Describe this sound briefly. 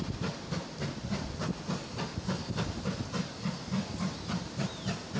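GWR Hall class 4-6-0 steam locomotive No 4936 'Kinlet Hall' working in.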